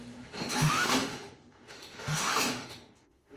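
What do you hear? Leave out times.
Electric drill run in three bursts, its motor whining up and down in pitch as it spins over the 125cc four-stroke engine of a 1959 Mitsubishi Silver Pigeon scooter through a socket. The engine is cranked this way but does not fire.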